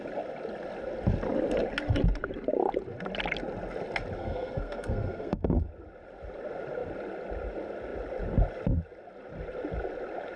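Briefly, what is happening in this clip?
Underwater hockey play heard from underwater: a steady muffled gurgling and bubbling of water churned by swimmers' fins and snorkel breathing, with scattered sharp clicks.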